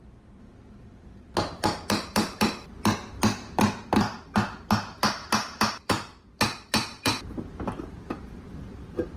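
A hammer striking the jet-ski engine's aluminium crankcase: about two dozen sharp, ringing blows at roughly four a second for several seconds, then a few lighter knocks near the end.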